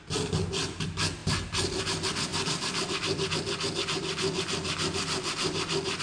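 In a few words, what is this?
scraping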